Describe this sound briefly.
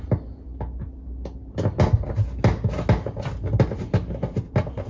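Phillips screwdriver working the screws out of the bake element's mounting bracket on the back wall of an electric oven: a few faint clicks.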